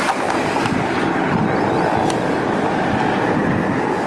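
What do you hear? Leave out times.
Military transport helicopter flying.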